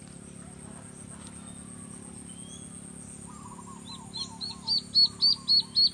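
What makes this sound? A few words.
duckling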